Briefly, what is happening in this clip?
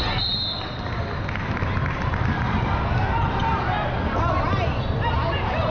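Basketballs bouncing on a hardwood court amid steady crowd and player chatter echoing in a large hall.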